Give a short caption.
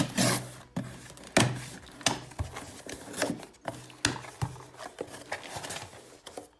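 A knife slitting packing tape on a cardboard shipping box and the flaps being pulled open.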